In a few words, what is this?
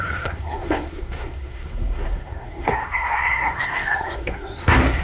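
animal call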